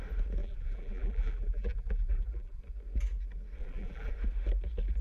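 Low, muffled rumble of go-kart engines idling in a queue, with scattered knocks and clicks throughout.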